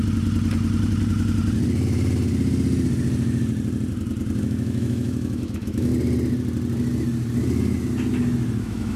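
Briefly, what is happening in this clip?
Harley-Davidson V-Rod's V-twin engine running throughout.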